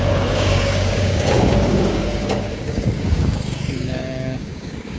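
Passenger express train rolling slowly past at low speed: a steady low rumble with a hum, easing off toward the end.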